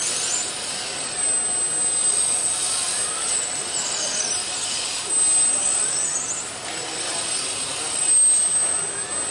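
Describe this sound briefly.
Electric joint motors of a multi-joint robot arm whining as the arm swings, the pitch rising and falling with each movement, over a steady high-pitched whine and background voices.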